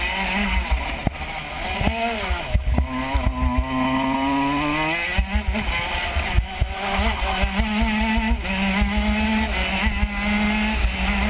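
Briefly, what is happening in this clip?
KZ125 shifter kart's 125cc two-stroke single-cylinder engine at racing speed, its pitch climbing and dropping again and again as it accelerates and slows through the corners, over a steady rushing hiss from the onboard microphone.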